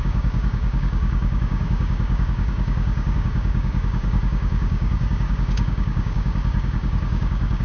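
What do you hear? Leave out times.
Side-by-side UTV engine running steadily at low speed.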